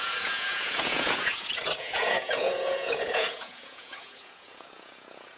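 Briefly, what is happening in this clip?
Fast-forwarded location sound of someone walking through a hotel lobby and corridors: a rushing, raised-pitch noise with a few steady high tones.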